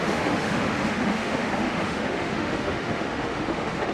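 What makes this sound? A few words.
train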